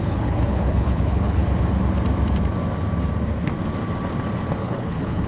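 A 1996 Nova Bus RTS transit bus with a Cummins C8.3 diesel engine and ZF Ecomat transmission, heard from inside the passenger cabin while in service: a steady low engine drone that gets slightly quieter about halfway through, with short faint high-pitched squeaks over it.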